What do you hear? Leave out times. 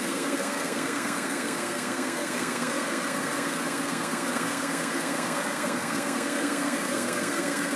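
Electric treadmill running at full power, a steady motor hum with belt noise.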